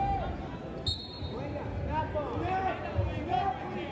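Coaches and spectators shouting in a large, echoing gym, with several dull thuds of wrestlers' footwork on the mat and a short high squeak about a second in.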